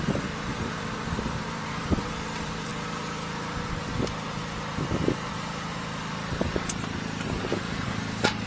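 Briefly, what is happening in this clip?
Engine of a high-pressure drain-jetting machine running steadily, with scattered knocks and clatters as the jetting hose is handled and fed into a storm drain.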